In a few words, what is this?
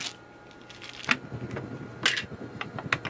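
coffee grinder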